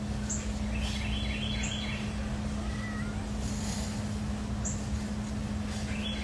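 An animal calling twice, each time a short run of about four quick repeated notes, over a steady low hum.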